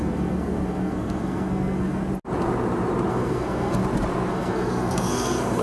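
Car cabin noise heard from inside a moving car: a steady engine hum under road noise. It drops out for an instant about two seconds in, where the recording is cut.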